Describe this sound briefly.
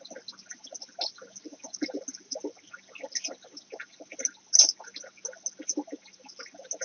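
Tank water bubbling and gurgling where a filter pump's outflow churns the surface: a steady run of small, irregular pops and splashes.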